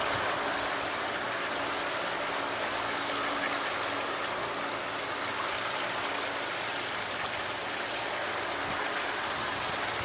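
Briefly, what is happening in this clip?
Steady rush of running water from a stream, an even noise with no break.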